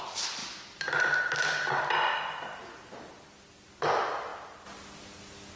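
High-heeled footsteps on a hard stage floor, sharp knocks ringing in a reverberant hall, then one louder knock about three and a half seconds in as an object is set down on a wooden stool.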